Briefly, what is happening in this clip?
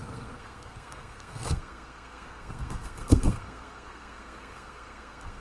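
Cardboard shipping box being opened by hand: several sharp knocks and cardboard scrapes as the flaps are worked loose, over the steady hum of a room fan.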